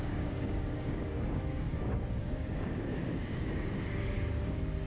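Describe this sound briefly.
Motorcycle engine running at low revs through a shallow water crossing, with the tyres splashing through water and crunching over gravel.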